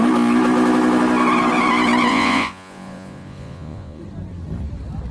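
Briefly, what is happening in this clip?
Hatchback doing a burnout in the water box.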